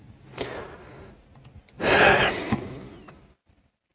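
A man's sigh: one breath out of about a second, with a faint short breath before it and a few small clicks after.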